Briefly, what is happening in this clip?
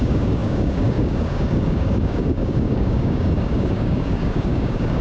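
Wind buffeting the microphone of a moving motorcycle.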